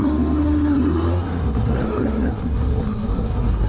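Harley-Davidson Dyna V-twin with a Bassani Road Rage 3 exhaust pulling under acceleration, its note rising steadily. The note breaks off about one and a half seconds in, comes back briefly, and then gives way to rushing wind and road noise as the throttle eases.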